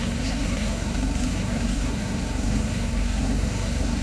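Fishing boat's onboard engine running steadily, a low even hum with a fast regular pulse.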